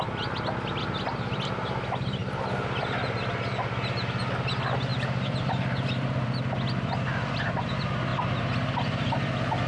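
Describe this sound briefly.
A hen clucking while her chicks peep and peck at feed in a feeder tray.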